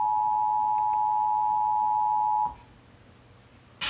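Emergency Alert System attention signal played through a TV: the steady two-tone alarm, 853 and 960 Hz sounded together, that comes before a tornado warning. It cuts off suddenly about two and a half seconds in, and after a short near-silent gap loud hissing broadcast audio starts just before the end.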